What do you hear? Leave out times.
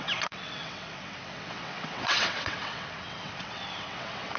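Softball bat striking tossed softballs in batting practice.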